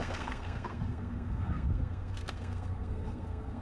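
Boat engine running at idle, a steady low hum, under wind and water noise with a few faint clicks.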